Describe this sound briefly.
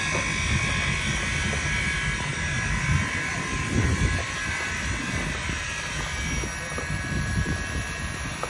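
A 1953 steam locomotive standing with steam up, hissing steadily, with a high whine running through the hiss.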